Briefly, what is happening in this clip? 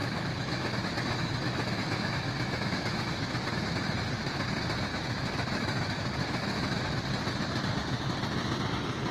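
Diesel freight train approaching and passing close by.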